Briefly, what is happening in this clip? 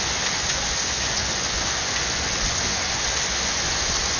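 Heavy rain pouring down onto a paved street, a steady dense hiss with scattered sharper ticks of drops.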